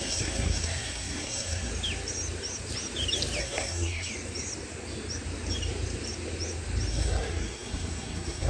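Small songbirds chirping: a steady run of short, high chirps, several a second, with a few lower calls mixed in, over a steady low rumble.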